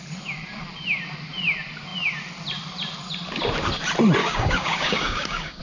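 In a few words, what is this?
bird, water splash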